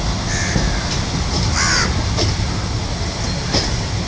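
Train running, heard from aboard: a steady low rumble with faint clicks from the wheels, and two short harsh cries, about a half and one and a half seconds in.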